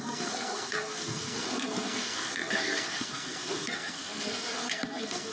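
Thick tomato chicken curry gravy bubbling and sizzling at a hard boil in a large metal pan over a wood fire: a steady hiss with scattered sharp pops.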